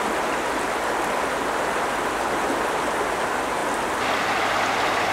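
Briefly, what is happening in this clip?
Shallow river water flowing over stones: a steady, even rush.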